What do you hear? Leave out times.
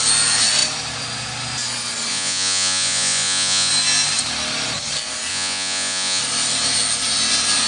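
Table saw running and cutting plywood, a steady high whine with a rasping cut.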